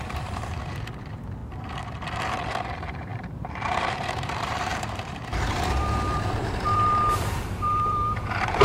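Reversing alarm beeping four times, about one beep a second, over a low engine rumble, starting about five and a half seconds in; a loud clatter comes with the last beep.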